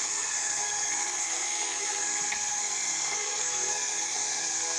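Motorized boat chair lift running steadily, its motor giving an even whine with a high hiss as it raises the seated rider out of the water.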